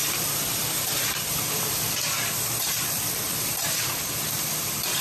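Seafood and vegetables sizzling on a steel flat-top griddle while two metal spatulas toss them, with a sharp metal scrape or clack of spatula on griddle roughly once a second.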